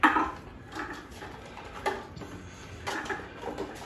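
Red plastic cups being handled, giving about four short knocks and rattles roughly a second apart, the loudest just after the start.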